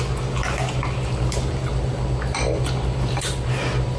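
Metal chopsticks and a ceramic spoon clinking and scraping against a ceramic noodle bowl in a handful of separate light clicks while instant noodles in soup are stirred and lifted, over a steady low hum.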